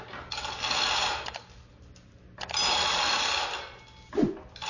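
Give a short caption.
Manual chain hoist being worked in spells, its chain links rattling through the hoist as a tractor transmission is lowered onto a wooden stand.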